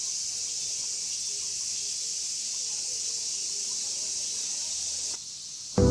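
Steady, shrill chorus of summer insects, unbroken until it cuts out about five seconds in. Half a second later a hip-hop beat with sustained chords starts, louder than the insects.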